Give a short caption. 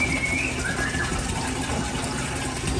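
Steady hiss of falling water in an aviary.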